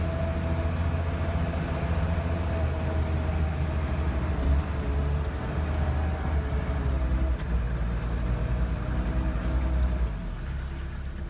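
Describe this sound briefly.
SHERP amphibious ATV's diesel engine running steadily, heard from inside the cab.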